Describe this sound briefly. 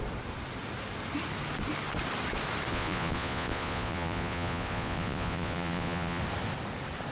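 Steady heavy rain falling, with scattered sharp drop ticks on hard surfaces.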